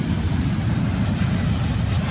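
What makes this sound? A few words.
rain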